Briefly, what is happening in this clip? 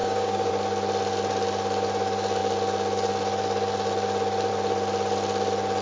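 Film projector running steadily: a constant motor hum and mechanical whir that does not change.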